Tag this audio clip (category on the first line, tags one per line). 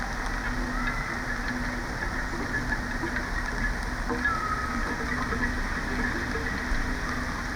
Soundscapes > Nature
artistic-intervention
Dendrophone
data-to-sound
nature
raspberry-pi
natural-soundscape
weather-data
phenological-recording
sound-installation
soundscape
alice-holt-forest
field-recording
modified-soundscape